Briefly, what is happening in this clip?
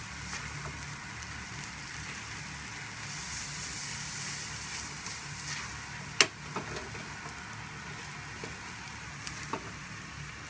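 Cabbage, egg and glass noodles sizzling in a frying pan as they are stir-fried and tossed with a slotted spatula, with a steady low hum underneath. A few sharp knocks of the spatula against the pan.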